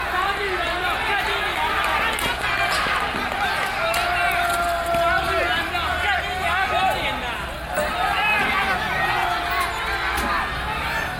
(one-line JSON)
{"title": "中正區梅花里, Taipei City - Government dispatched riot police", "date": "2014-03-24 06:07:00", "description": "government dispatched police to deal with students, Protest, University students gathered to protest the government, Occupied Executive Yuan\nRiot police in violent protests expelled students, All people with a strong jet of water rushed, Riot police used tear gas to attack people and students", "latitude": "25.05", "longitude": "121.52", "altitude": "15", "timezone": "Asia/Taipei"}